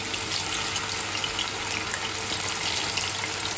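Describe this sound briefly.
Marinated fish pieces deep-frying in hot oil in a kadai, a steady sizzle full of small crackles and pops.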